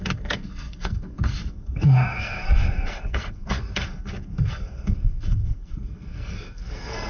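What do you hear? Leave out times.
Small clicks and knocks of parts and tools being handled.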